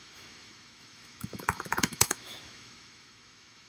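Typing on a computer keyboard: a quick run of about a dozen key clicks lasting just under a second, starting about one and a half seconds in and ending with one sharper keystroke.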